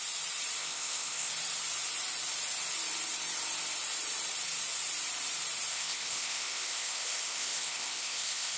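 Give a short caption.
Electric drill spinning a wooden dowel in a homemade lathe jig while sandpaper is pressed against it: a steady motor whine with a sanding hiss.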